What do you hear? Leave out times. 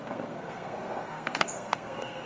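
Outdoor ambience with scattered short, high bird chirps and sharp clicks, over a faint steady high-pitched tone.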